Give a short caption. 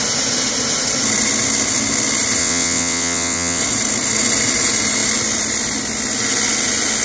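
A steady mechanical whine with a hiss.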